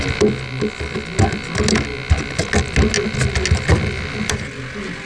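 A string of sharp, irregular clicks and knocks, about a dozen in all, over a faint steady hum.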